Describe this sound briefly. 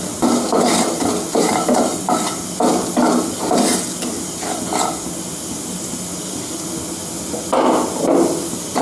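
Wooden spatula stirring and scraping whole coriander seeds, cumin seeds and dried red chillies as they dry-roast in a nonstick wok, seeds rattling across the pan in short strokes. The stirring comes in bouts.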